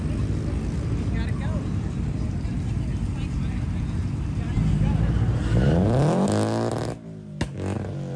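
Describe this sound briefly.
Car engines at a street car meet.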